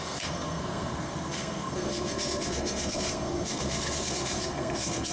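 Cut-paper stencil templates being handled on drawing paper: one sharp tick about half a second in, then quick runs of dry rubbing and rustling of paper against paper.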